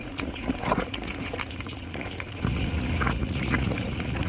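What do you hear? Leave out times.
Dishwasher wash cycle heard from inside the tub: the circulation pump hums steadily under the hiss and splash of water spraying over racks and plates.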